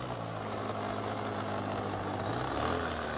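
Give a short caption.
OS Max .55AX two-stroke glow engine of an RC Focke-Wulf 190 model running at low throttle.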